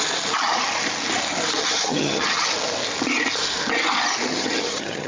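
Beaten egg sizzling as it is poured into hot oil in a large wok and stirred with a metal spatula: a loud, steady frying hiss.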